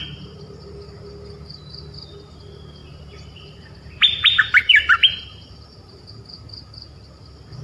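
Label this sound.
bird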